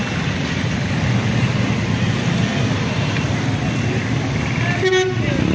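Street traffic: motorcycle engines running as they pass close by, with one short vehicle horn toot about five seconds in.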